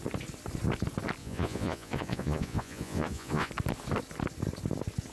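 Wash water from the spray arms of a running Miele G 2225 SCi dishwasher splashing against the rack, dishes and camera, heard from inside the wash cabinet. It comes as irregular splashes and hits, several a second.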